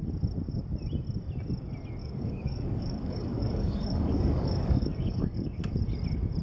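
A steady high, fast-pulsing chirr, typical of crickets, over a low rumble that swells slightly about four seconds in as a Metra EMD F40PH-3 diesel passenger locomotive approaches.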